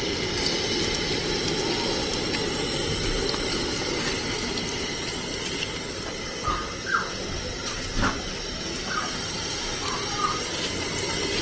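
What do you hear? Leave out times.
Food cooking in a pot: a steady low rumble with a few faint short chirps.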